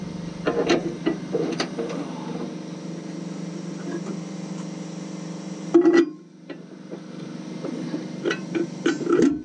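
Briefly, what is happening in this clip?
Bumper-guard bracket hardware being fitted to a pickup's frame by hand: a few sharp metal knocks.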